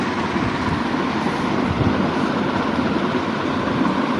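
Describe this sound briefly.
Steady background noise with a low rumble and a faint continuous hum, unchanging throughout.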